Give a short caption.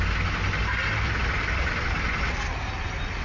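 Steady low rumble of several car engines idling in a queue, under a general outdoor noise haze.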